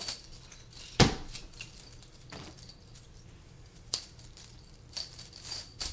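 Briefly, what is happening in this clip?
Metal chain links rattling and clinking in about eight separate jangles.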